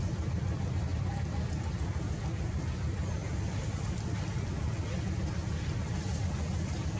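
Steady low rumbling background noise with a fainter hiss above it, no clear pitch and no distinct events.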